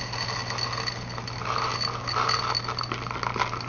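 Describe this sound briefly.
Small pieces of a reborn doll's filling poured into a glass cup: a stream of clinks against the glass, which keeps ringing.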